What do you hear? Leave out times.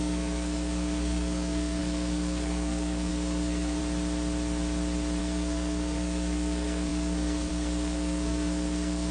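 Steady electrical mains hum with a layer of hiss from the recording setup: several fixed tones and no other sounds standing out.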